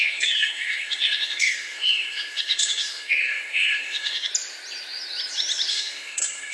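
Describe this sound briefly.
Several birds singing and calling at once: a dense chorus of chirps, quick whistled slides and rapid trills.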